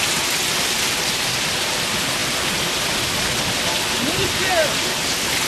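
Heavy rain pouring down steadily.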